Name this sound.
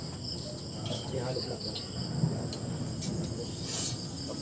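cricket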